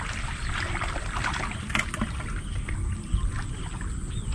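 Water swishing and lapping around a person wading waist-deep through a canal, with small scattered splashes.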